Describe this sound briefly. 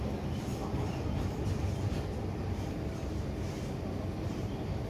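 Running noise of an MTR M-Train heard from inside the car: a steady rumble of wheels on rail, with occasional short clicks over track joints.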